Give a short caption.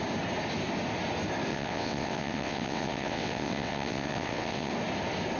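Express passenger train passing close at speed, with a loud steady rush and rattle of coaches and wheels on the rails.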